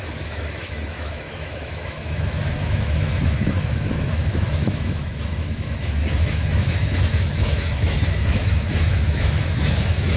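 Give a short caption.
Loaded coal hopper cars of a freight train rolling past.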